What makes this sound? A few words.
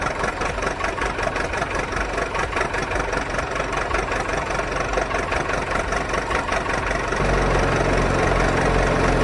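engine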